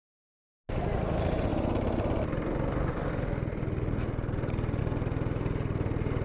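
Go-kart engine running loud and steady as the kart is driven round the track, heard from the driver's seat. It starts abruptly about half a second in after silence and cuts off suddenly near the end.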